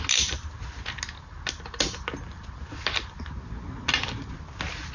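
Hand ratchet clicking in scattered single ticks as a connecting-rod cap bolt on a Gen 3 LS V8 is turned through its torque-to-angle pass. The clicks are irregular, with a handful spread across the few seconds.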